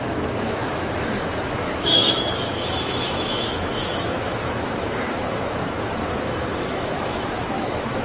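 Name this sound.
city ambience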